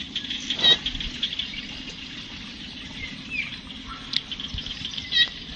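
A steady high hiss with a few short, high chirps, the clearest about half a second in and another near the end.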